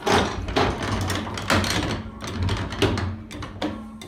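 Whiffle Zip electromagnetic table game in play: a run of irregular clacks, about one every half-second to second, as the players work its push button and handle and the steel ball is snapped about the playfield. A low hum comes and goes underneath while the coils are energized.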